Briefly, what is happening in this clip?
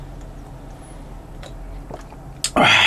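A man swigging from a glass beer bottle, with faint swallowing clicks.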